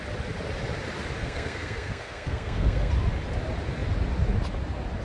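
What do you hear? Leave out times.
Small waves washing onto a sand beach, a steady rushing hiss.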